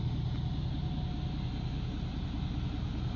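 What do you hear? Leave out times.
Fire engine idling steadily.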